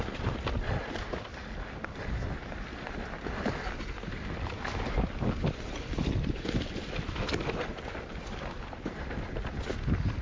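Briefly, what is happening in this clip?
Mountain bike riding down a bumpy forest dirt trail: tyres rolling over dirt and roots, the bike rattling and clicking over the bumps, with wind rushing over the microphone.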